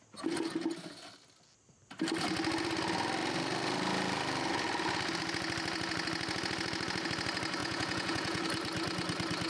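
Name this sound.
small engine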